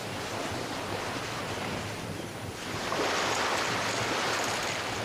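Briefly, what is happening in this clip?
Small ocean surf breaking and washing up a sandy beach.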